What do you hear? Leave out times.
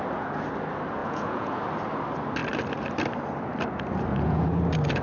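Steady street traffic noise.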